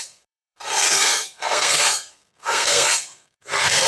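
An axe blade being sharpened with rasping strokes of a sharpener along the steel, about one stroke a second, evenly paced.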